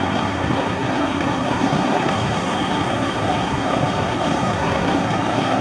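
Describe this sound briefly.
Cat 420F backhoe loader's four-cylinder diesel engine running steadily while the backhoe boom and stabilizer leg are worked hydraulically, with a few clunks along the way.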